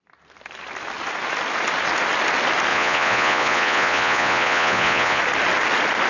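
Applause: many hands clapping, fading in from silence about half a second in, then holding steady.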